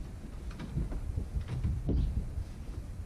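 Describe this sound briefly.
A porch door swinging open and shut with footsteps and knocks on a wooden deck.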